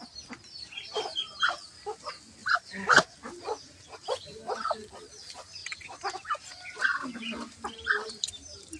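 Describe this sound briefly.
A brood of ducklings peeping faintly and continually in short, high calls, with scattered lower clucking calls among them.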